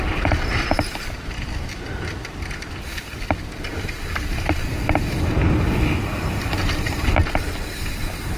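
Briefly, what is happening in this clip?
Downhill mountain bike riding a dirt trail, heard up close.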